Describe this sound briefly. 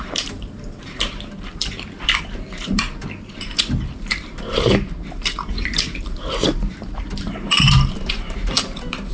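A person eating chicken soup with rice close to the microphone.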